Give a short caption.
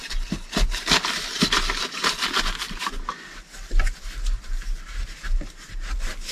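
Jute-fibre caulking being torn from a roll and stuffed into the gaps of a log wall: fibrous rustling and scraping, with many short taps and clicks as a knife blade presses the fibre into the seams.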